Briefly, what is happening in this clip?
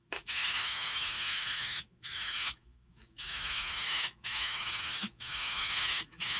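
Aerosol can of vinyl and fabric paint spraying a pleated vinyl car seat.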